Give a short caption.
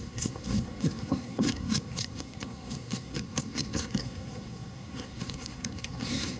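Fish frying in hot oil in a pan, the oil crackling and spitting in irregular sharp pops.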